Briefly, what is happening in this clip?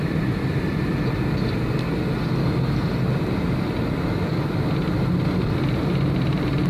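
Steady low outdoor rumble.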